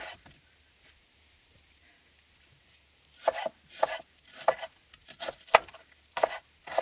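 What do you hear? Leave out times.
Kitchen knife chopping fruit on a wooden cutting board.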